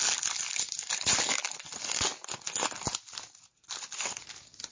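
An NBA Hoops trading-card pack's wrapper crinkling and tearing as it is pulled open by hand, with a few sharper crackles in the first three seconds, then fading to faint rustling near the end.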